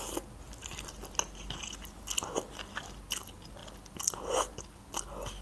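A person eating instant noodles close to the microphone: slurping a forkful in, then chewing, with irregular wet mouth clicks.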